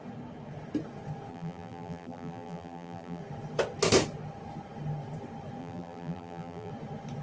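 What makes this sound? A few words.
pot lid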